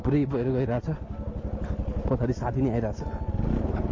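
Bajaj Pulsar NS 200 motorcycle's single-cylinder engine running steadily, a continuous low pulsing, while a man's voice talks over it.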